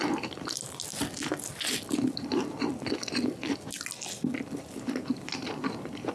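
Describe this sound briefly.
Close-miked eating of pink sweets, a pink KitKat wafer bar among them: many crisp crunching bites in quick succession, with softer chewing between them.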